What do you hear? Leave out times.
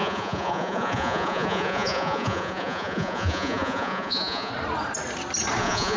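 Basketball bouncing on a gym's hardwood floor, a few separate bounces, under steady crowd chatter in a large hall.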